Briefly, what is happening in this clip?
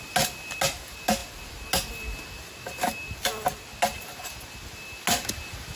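Metal-bladed hand hoe chopping into packed clay soil while digging a pit.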